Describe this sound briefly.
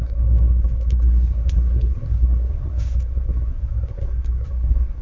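Passenger train car running along the rails at speed, heard from inside: a steady low rumble with a faint steady high hum and scattered light clicks.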